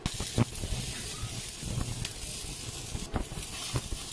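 Stick (electric arc) welding of expanded steel mesh to a steel frame: the arc crackles steadily with irregular sharp pops.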